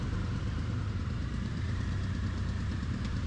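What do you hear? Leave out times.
BMW R1200GS Adventure's flat-twin engine running steadily at low revs as the motorcycle is ridden slowly across a ferry's vehicle deck.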